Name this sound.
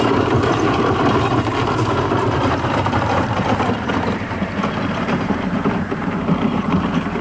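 horse cart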